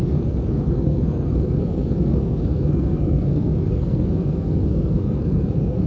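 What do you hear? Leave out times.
Jet airliner cabin noise in flight: a steady low rumble of engines and airflow heard from inside the cabin.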